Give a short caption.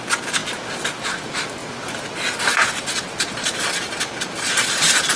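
Stick stirring thick epoxy resin and walnut dust in a small paper cup: faint, irregular scraping and light ticks against the cup.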